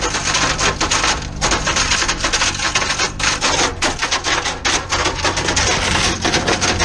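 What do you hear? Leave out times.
A van driving slowly up a gravel dirt track with its engine running low, tyres crunching on the stones.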